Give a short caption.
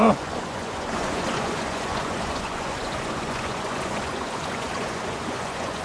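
Small mountain stream rushing over a low cascade, a steady even hiss of water.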